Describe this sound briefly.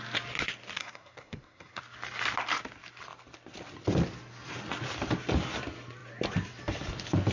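Cardboard box and the small card boxes inside it being rummaged through and lifted out: irregular rustling, crinkling and light knocks of cardboard and paper.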